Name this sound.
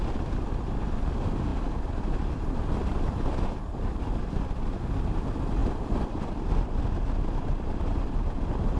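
motorcycle wind noise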